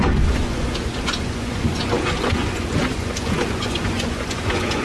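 A low thump right at the start, then quiet, scattered footsteps and light clicks of people walking slowly on a carpeted hallway floor.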